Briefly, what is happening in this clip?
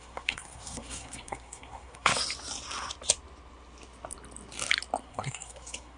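Close-miked chewing and biting of a raw-fish rice bowl (salmon and tuna sashimi over rice, with pickled ginger): wet mouth clicks, smacks and occasional crunches, irregular and without pause.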